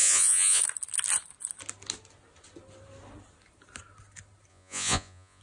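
Foil Pokémon booster pack wrapper being torn open, a loud crinkling and tearing for nearly two seconds. Then faint rustling of the cards, with one short sharp noise about four and a half seconds in.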